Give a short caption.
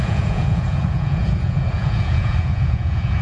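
Airbus A319's twin CFM56 turbofan engines at takeoff power during the takeoff roll: a loud, steady deep rumble with a hiss and faint fan whine above it.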